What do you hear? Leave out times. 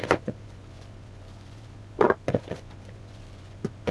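Hands working soft yeast dough: pulling pieces from a plastic bowl, rolling them into balls and setting them down on a stone countertop.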